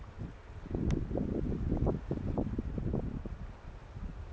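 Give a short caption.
Wind buffeting the microphone in irregular low rumbling gusts, with quieter lulls between them.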